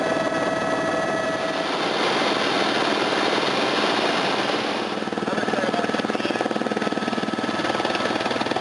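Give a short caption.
Turbine helicopter running in flight, heard from inside the cabin: a steady whine over the rapid beat of the rotor.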